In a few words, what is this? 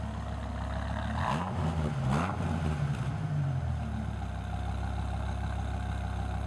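car engine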